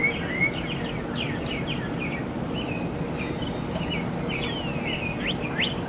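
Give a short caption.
Several songbirds singing.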